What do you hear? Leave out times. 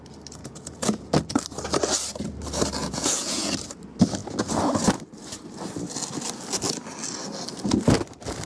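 Taped cardboard case being handled and opened: irregular scrapes, crackles and sharp clicks, with a few longer stretches of packing tape and cardboard tearing.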